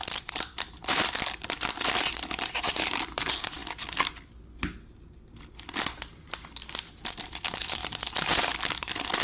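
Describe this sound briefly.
Trading-card fat pack wrappers being torn open and crinkled by hand: a dense, uneven crackle of tearing and crumpling wrapper.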